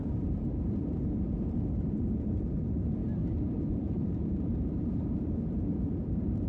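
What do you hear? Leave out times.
Jet airliner's engines at takeoff power heard from inside the cabin, a loud steady roar mixed with the rumble of the wheels on the runway during the takeoff roll.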